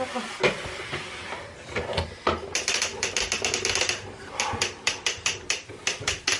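Radio Flyer Classic Walker Wagon being pushed across a wooden floor: a couple of single knocks, then from about three seconds in a rapid run of sharp clicks and rattles, several a second, as it rolls.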